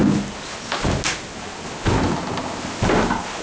wooden floor, old, creaking, footsteps, walking
Recording of me walking on a old wooden floor.